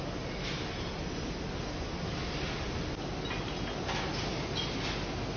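Steady din of a glass-bottle production line, with bottles clinking and rattling against each other on the conveyors. A few sharper clinks stand out past the middle and near the end.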